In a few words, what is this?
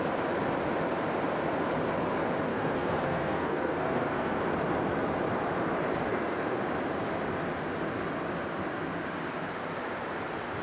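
subway train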